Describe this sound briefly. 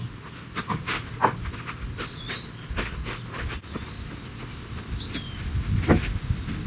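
Lumber knocking and clattering against wooden stud framing as a long rafter board is worked into place, with scattered sharp knocks throughout.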